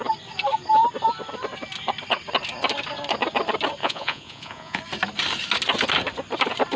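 Rooster clucking in short calls, mixed with many sharp clicks and taps, with a denser rustling patch about five and a half seconds in.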